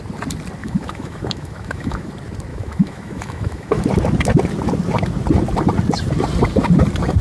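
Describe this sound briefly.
Geothermal mud pot bubbling: irregular short plops and pops as gas bursts through the hot mud.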